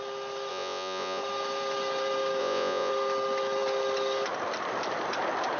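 7¼-inch gauge live-steam locomotive, a Rio Grande No. 486 model, sounding its chime whistle: a steady chord of several notes held for about four and a half seconds, then cut off sharply. After it, the noise of the engine running close past, with light clicks from the track.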